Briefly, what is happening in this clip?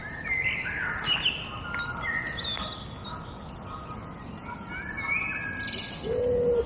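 Woodland birds singing and chirping.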